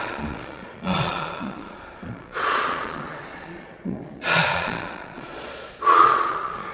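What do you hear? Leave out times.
A man breathing hard from exercise.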